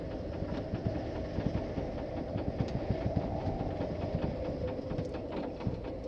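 Strong wind of about 17.5 knots buffeting a small moored yacht, heard from inside the cabin: a steady rumble and rattle with a wavering tone running through it, and a few light clicks.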